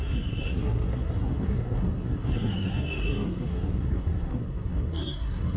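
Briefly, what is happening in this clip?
Car driving in city traffic, with a steady low rumble of road and wind noise.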